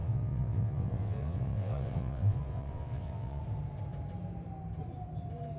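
Incheon Subway Line 2 light-metro train slowing into a station: the traction motors' whine falls steadily in pitch as the train brakes, over the low rumble of wheels on rail.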